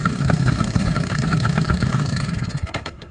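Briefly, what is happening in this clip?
Honda Motocompo's small two-stroke single-cylinder engine idling with an even beat.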